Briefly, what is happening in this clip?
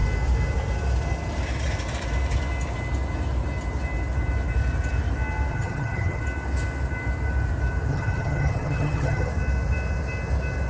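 GE ES44C4 diesel locomotives of a BNSF freight train passing close by, with a heavy, steady engine rumble. Over it, high steady ringing tones are heard, most likely the crossing's warning bell sounding while the gates are down.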